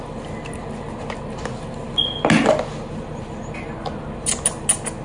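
Small objects being handled: one sharp knock about two and a half seconds in and a few lighter clicks near the end, over a steady low hum.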